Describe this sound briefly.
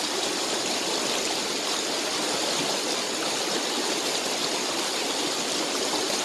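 Shallow rocky stream rushing over stones.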